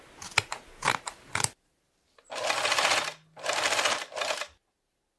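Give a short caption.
Sewing machine stitching: first slowly.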